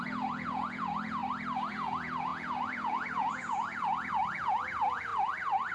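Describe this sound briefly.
Vehicle siren on a fast yelp.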